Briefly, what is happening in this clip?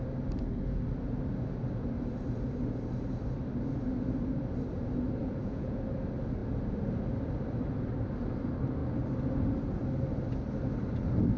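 Car wash tunnel machinery heard from inside the car: foam brushes and cloth scrubbing over the windshield and body, with water spraying and a steady machine hum.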